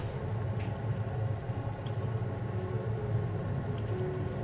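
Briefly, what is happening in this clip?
Blueberry jam simmering in a stainless steel pot and stirred with a wooden spatula: a steady low rumble.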